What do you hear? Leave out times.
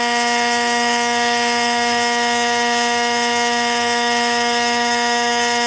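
Electric blender running at a constant speed, a steady motor whine.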